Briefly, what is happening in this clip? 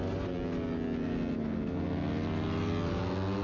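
Yamaha R15 V3 single-cylinder engine heard onboard at racing speed, its pitch climbing and dropping again and again as it accelerates up through the gears and backs off for corners, with wind rush.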